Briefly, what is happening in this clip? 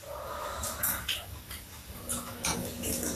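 Ramen noodles being slurped and eaten from bowls with chopsticks: a few short, wet slurps.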